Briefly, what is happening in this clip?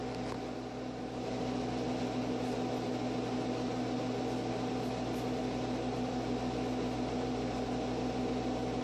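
Continental 2R commercial refrigerator's refrigeration unit running: a steady electric hum from the compressor with the rush of the condenser fan.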